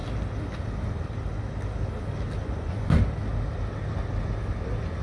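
Steady low rumble of idling vehicles, with a single sharp thump about two and a half seconds in.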